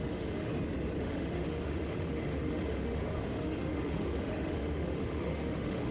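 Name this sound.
freight train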